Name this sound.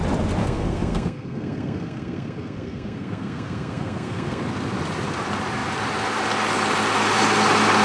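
car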